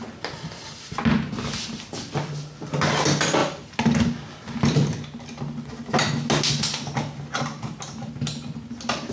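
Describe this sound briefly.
Crumbled dog kibble tipped out of a plastic jar into a plastic bucket, with scattered knocks and clatters of the jar being handled, and later the jar set back down on its board. No motor is running.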